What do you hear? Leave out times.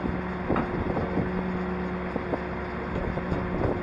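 Grove hydraulic crane's diesel engine running under the cab.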